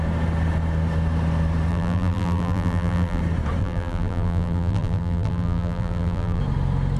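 Motorcycle engine running steadily, its note shifting to a different pitch about three and a half seconds in.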